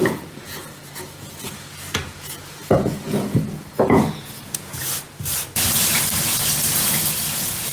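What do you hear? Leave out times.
Wooden rolling pin knocking and rolling on a wooden board as balls of noodle dough are flattened, in irregular clusters of knocks.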